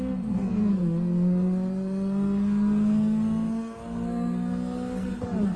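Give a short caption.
Honda Prelude engine heard from inside the cabin, accelerating hard through the gears.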